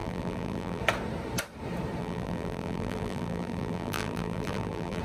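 Sharp plastic clicks as the clear plastic air baffle is unclipped and lifted out of an open HP rack server: two clicks about a second in, then a short run of lighter clicks near the end, over a steady fan hum.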